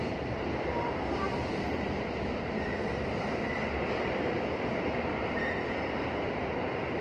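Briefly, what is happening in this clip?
Steady running noise of a JR West 221 series electric train heard from inside the car: wheels rumbling on the rails, with a faint steady high tone over it, at a speed restricted for a typhoon.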